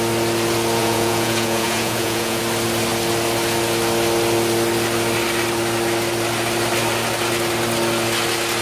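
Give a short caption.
Belt-driven wood sawdust machine running steadily: a constant hum under a noisy rushing whirr, with no change in speed.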